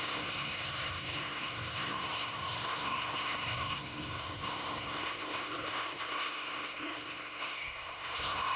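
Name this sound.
circular saw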